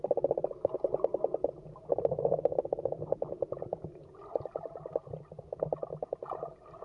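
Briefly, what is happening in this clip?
Underwater noise picked up by a submerged camera.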